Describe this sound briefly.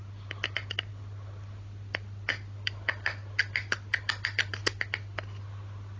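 A plastic loose-powder jar being tapped and shaken to get powder out through its sifter.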